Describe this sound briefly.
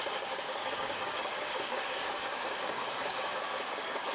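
Shantui crawler bulldozer working: its diesel engine runs steadily under load while the steel tracks clatter as it pushes sand.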